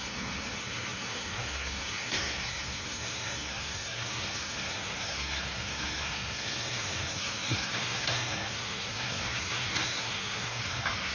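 Heavy rain from a spring thunderstorm falling in a steady hiss. About six sharp single taps sound close by.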